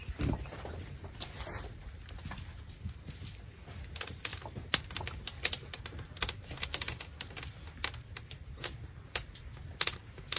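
Scattered light clicks and taps, coming more thickly in the second half. A short rising chirp, like a small bird's, comes every couple of seconds.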